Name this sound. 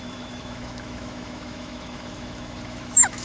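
room tone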